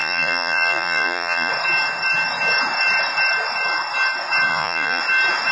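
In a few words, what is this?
crossing bell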